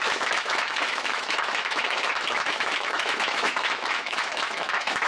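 Small audience of a few dozen people applauding, many hands clapping steadily, stopping near the end.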